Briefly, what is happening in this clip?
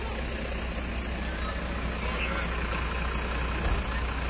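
A heavy diesel emergency vehicle's engine running steadily at idle.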